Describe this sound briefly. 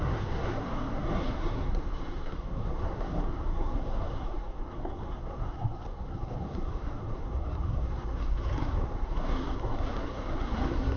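Hero Xpulse 200 4V's single-cylinder engine running as the bike is ridden, its revs rising and falling with the throttle.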